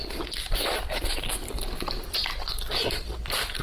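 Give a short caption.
A person chewing and biting mouthfuls of braised pork close to a clip-on microphone: a dense, continuous run of sharp mouth clicks and smacks, with a few louder bites.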